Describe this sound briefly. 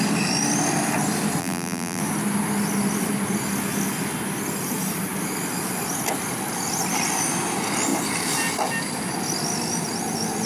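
HPI Bullet MT Flux radio-controlled monster truck run on a 2S LiPo: its brushless motor whines, rising and falling with the throttle, and a few sharp knocks mark landings and impacts. A steady drone of road traffic runs underneath.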